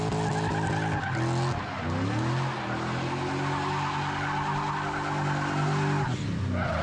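BMW drifting: the engine is held at high revs while the tyres squeal continuously. The revs dip and climb back about two seconds in, then fall away near the end.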